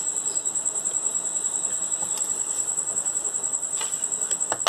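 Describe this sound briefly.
Rustling and scraping as the plastic-decorated wall clock is handled and moved on a table.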